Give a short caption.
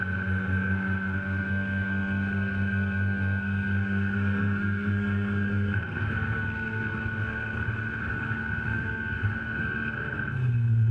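Off-road race truck's engine running hard under load, heard from the hood.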